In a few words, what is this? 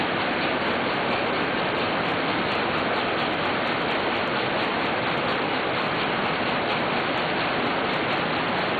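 speaker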